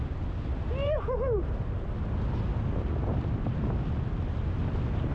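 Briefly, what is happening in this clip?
Steady, loud wind rush on the microphone from the airflow of flying a paraglider.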